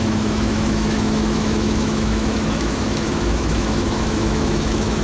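Steady hiss of a commercial gas burner under a wok of simmering chana dal gravy, with a constant low hum throughout.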